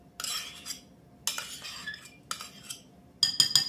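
A metal spoon scraping as it scoops creme de leite and drops it into a glass bowl, in several short scrapes. Near the end it is knocked quickly against the rim of the cut-glass bowl, about eight ringing clinks, to shake the cream off.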